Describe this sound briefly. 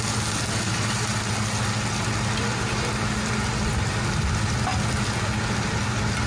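Seafood and green onion pancake (haemul pajeon) sizzling as it fries in oil on a griddle, over a steady low hum.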